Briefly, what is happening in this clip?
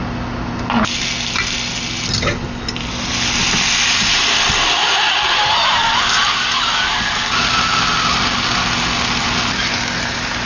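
Oat batter sizzling in a hot pan.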